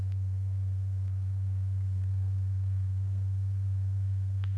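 A steady low pure tone with a faint overtone about an octave above. This is the sine tone that vibrates a stretched paper diaphragm strewn with lycopodium powder in a cymatics experiment.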